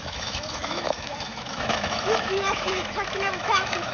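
A child's voice, faint and high, making short broken sounds in the second half, over quiet outdoor background noise. A single sharp click comes about a second in.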